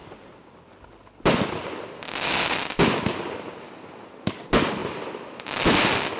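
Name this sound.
fireworks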